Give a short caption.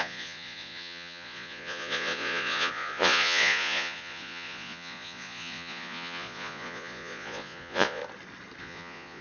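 Battery-powered TrackMaster Thomas toy engine running along plastic track, its small geared motor whirring and its wheels rattling over the track, getting louder and quieter as it goes around the layout. Several sharp clacks break in along the way.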